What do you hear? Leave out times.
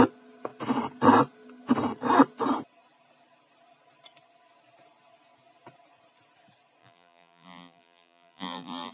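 Hand coping saw cutting thin plywood.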